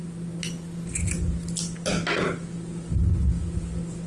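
Scissors snipping cotton crochet twine: several short, faint snips in the first two and a half seconds, then a soft low bump of handling a little after three seconds.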